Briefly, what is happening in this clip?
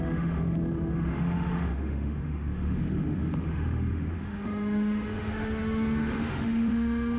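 Daihatsu Gino race car's swapped-in Perodua Alza 3SZ-VE 1.5-litre inline-four, heard from inside the cockpit at race pace and revving between about 4,000 and 7,000 rpm.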